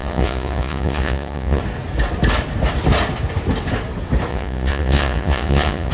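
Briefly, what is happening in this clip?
Hiroshima Electric Railway streetcars moving at the station terminus.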